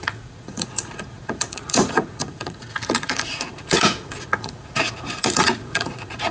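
Irregular clicks and crackles of a clear plastic packaging tray being handled, with two louder snaps about two seconds apart as small doll accessories are cut free with nippers.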